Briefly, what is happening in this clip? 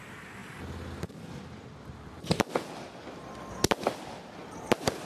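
Fireworks going off in a run of short clips: sharp bangs and crackles of aerial shells.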